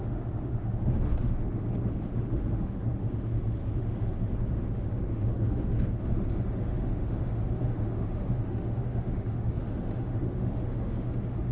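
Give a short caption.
Steady engine and tyre rumble inside a moving car on a highway, with a few faint brief clicks.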